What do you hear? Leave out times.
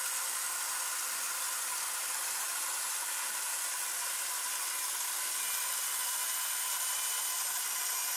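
Cordless drill driving a drill-powered cable winch, running steadily with a whine as it lowers a hanging gas cylinder.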